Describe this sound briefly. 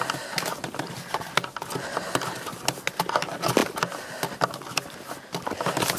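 Footsteps crunching and scuffing on a rocky dirt trail, with irregular sharp clicks of trekking pole tips striking stone.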